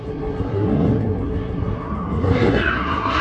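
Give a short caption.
Dodge muscle cars drifting in circles on a skidpad: tyres squealing and engines revving up and down in repeated swells.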